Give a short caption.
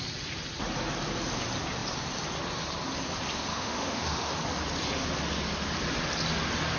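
Slices of tempeh deep-frying in hot oil in a nonstick pan, a steady sizzle, with a low hum underneath.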